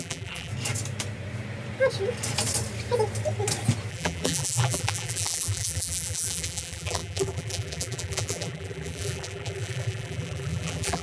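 Scattered light clicks and taps from handling a tape measure and pencil while measuring and marking a door frame, with a cluster of sharper clicks about four to six seconds in. A low steady hum runs underneath.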